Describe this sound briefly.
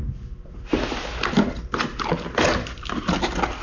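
A double-roller timing chain set and its packaging being handled and unpacked.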